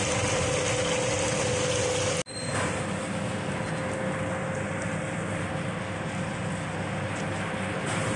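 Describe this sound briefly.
Peanut skin peeling machine running wet, its motor giving a steady hum with a steady mid-pitched whine over the rush of water being poured in and churning with the peanuts.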